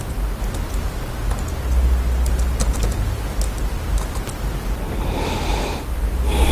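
Computer keyboard typed on faintly: a run of quick, soft keystrokes over the first four seconds or so. Near the end come two short, soft hissing sounds, the second one the loudest thing here.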